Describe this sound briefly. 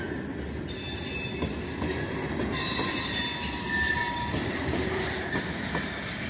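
Loaded freight train of railroad tank cars rolling past close by: a steady rumble of steel wheels on rail, with short high-pitched wheel squeals coming again and again throughout.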